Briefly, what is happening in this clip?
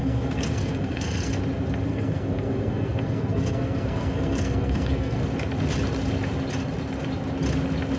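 Inside a city bus on the move.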